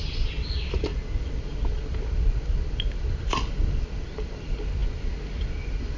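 Glass beer bottles knocking in a homemade six-bottle carrier as they are handled: a couple of faint knocks, then one sharp clink about three and a half seconds in, over a low steady rumble.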